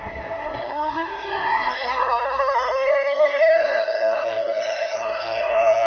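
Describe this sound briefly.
Federal Signal 2T22 dual-tone electromechanical siren sounding the noon blast.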